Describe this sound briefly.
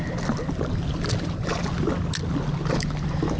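Spinning reel being worked during a cast and retrieve, giving several sharp clicks.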